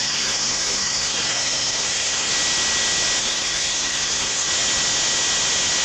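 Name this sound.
CNC router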